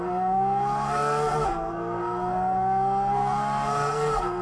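Porsche 718 Cayman GT4 RS's 4.0-litre naturally aspirated flat-six accelerating hard at high revs, its pitch climbing steadily in each gear. Two quick PDK upshifts, about a second in and again near the end, each drop the pitch sharply before it starts climbing again.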